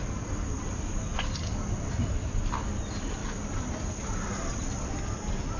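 A chorus of insects buzzing steadily at a high pitch, over a low outdoor rumble, with a few faint short chirps and clicks.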